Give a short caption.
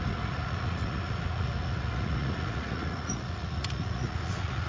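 2TE10M diesel locomotive's two-stroke 10D100 engines running with a steady low drone as the freight train approaches, growing louder.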